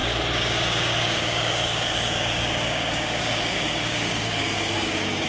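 Diesel engine of a standard-class pulling truck running hard under full load, working against a weight-transfer sled, with a loud, steady exhaust note that holds on without letting up.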